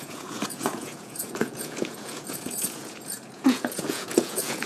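Cardboard shipping box and its plastic wrapping being handled and opened by hand: irregular rustles, scrapes and small clicks, with a brief pitched sound about three and a half seconds in.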